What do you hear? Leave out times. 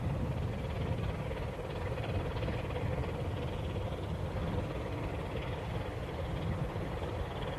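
Diesel engine of a passing inland cargo ship running steadily.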